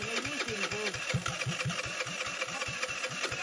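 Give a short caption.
Small engine running with an even, fast beat.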